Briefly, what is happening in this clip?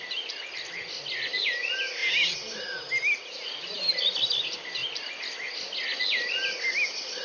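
Birds chirping and calling in many short notes over a steady high-pitched insect trill.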